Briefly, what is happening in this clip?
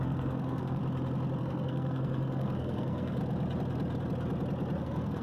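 Ford 8N tractor's four-cylinder flathead engine running steadily at idle, freshly started for the first time after years of sitting.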